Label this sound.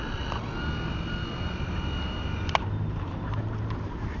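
RC boat motor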